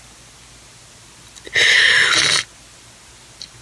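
A woman crying, drawing one noisy, breathy sniffle about two seconds in; otherwise near silence.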